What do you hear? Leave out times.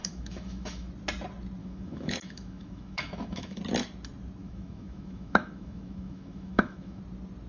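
Plastic Play-Doh cutting tools pressing and scraping through modelling dough against a wooden tabletop: a run of short clicks and scrapes.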